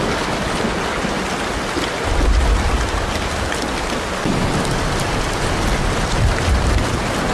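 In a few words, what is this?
thunderstorm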